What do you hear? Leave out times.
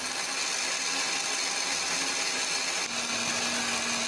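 Countertop blender with a glass jar running at full speed, grinding red chillies, shallots and garlic with a little liquid into a spice paste. The motor's pitch wavers as it works through the chunks.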